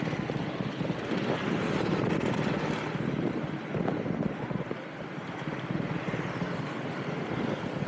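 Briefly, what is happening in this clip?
Riding noise on a moving motorbike: steady engine running with wind and road noise.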